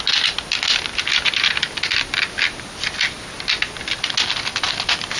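3D-printed plastic twisty puzzle pieces clicking and clacking irregularly as the puzzle's faces are turned and the last piece is worked into place.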